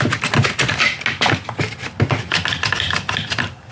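Rapid clicking and light knocks from a one-handed bar clamp being worked and a thin wooden strip being shifted in its jaws, ratchet-like clicks coming in quick runs.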